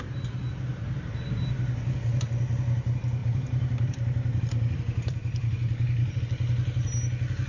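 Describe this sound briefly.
Motorcycle engines idling and running at low speed, a steady low rumble.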